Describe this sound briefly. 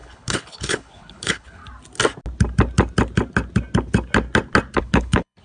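Cleaver chopping fresh red chillies on a wooden chopping block.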